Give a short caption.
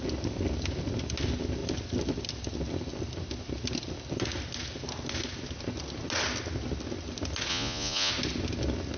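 Wood fire crackling, with irregular sharp pops over a low steady rumble.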